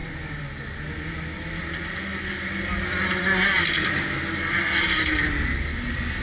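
Racing kart engines passing in the distance, the sound swelling about two and a half seconds in and easing again after about five, over low wind rumble on the microphone.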